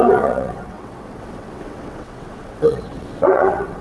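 A dog barking, with short barks at the start and again about three seconds in.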